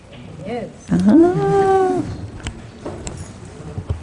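A woman's voice making a drawn-out "uh" that rises in pitch and is held for about a second, after a short hum just before it.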